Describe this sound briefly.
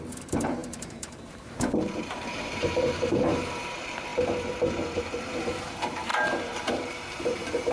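Woodland Mills HM122 sawmill carriage's trolley wheels rolling along the steel rail through heaped sawdust, with irregular knocks, clanks and scraping as the wire-cable wipers push the sawdust off the track.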